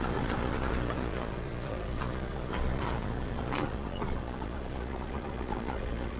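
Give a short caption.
Small crawler bulldozer's engine running steadily under load, with the clatter of its steel tracks and the scrape of its blade pushing dirt and brush.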